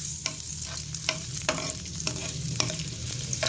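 Sliced onions sizzling in hot cooking oil in a frying pan, a steady hiss, while a metal spoon stirs them, clicking and scraping against the pan about twice a second.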